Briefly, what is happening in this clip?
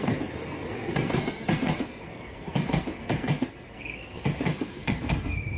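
Hankyu 8000-series electric train pulling into the platform: its wheels clack in quick, irregular beats over rail joints and points.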